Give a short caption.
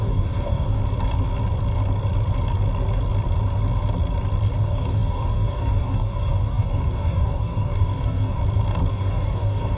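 Steady loud rumble of wind and road vibration picked up by a GoPro Hero4 mounted on a road bike climbing a hill.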